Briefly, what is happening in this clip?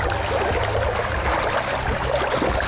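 River water running steadily, an even rushing noise.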